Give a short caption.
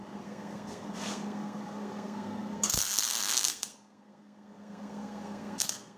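Millermatic 180 Auto-Set MIG welder tacking and welding a 1/4-inch rod ring.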